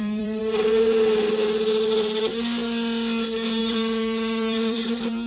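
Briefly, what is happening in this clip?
Tamiya Sport-Tuned 380 DC motor of a 3D-printed mini drill press running at high speed with a steady whine while its small bit drills into a board.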